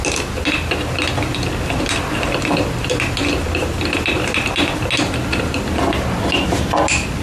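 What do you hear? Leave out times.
Small metal screws and hardware clicking and clinking as they are picked out of a plastic parts organizer and fitted by hand into an aluminium block, in scattered light taps.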